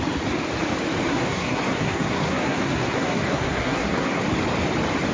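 A river in flood carrying a thick load of mud, its silt-laden water rushing steadily over rocks and debris.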